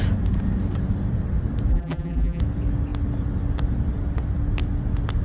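Wood fire crackling in a fire pit: sharp pops and clicks at irregular intervals, over a steady low rumble and a faint steady hum.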